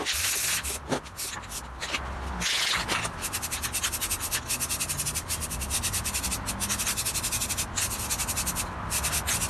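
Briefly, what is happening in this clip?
Aerosol spray-paint can hissing in long bursts with brief pauses as paint is sprayed onto cast-iron vise parts. A few sharp knocks and clicks from handling.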